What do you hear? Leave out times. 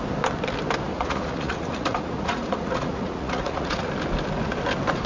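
Steady wind and sea wash against concrete breakwater blocks.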